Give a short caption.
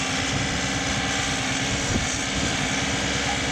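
John Deere 3520 compact tractor's diesel engine running steadily under load while the tractor is stuck in a dirt pile.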